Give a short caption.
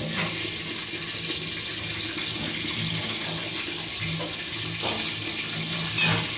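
Oil sizzling and bubbling in a pan as garlic and curry leaves fry, heard in a string of short clips that cut in and out abruptly, with the odd click of a utensil.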